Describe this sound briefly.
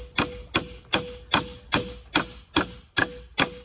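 Claw hammer driving a nail through a wooden brace into a wooden pole.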